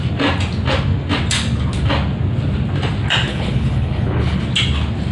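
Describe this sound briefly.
Mouth sounds of a man eating with his hands: irregular wet chewing smacks and clicks.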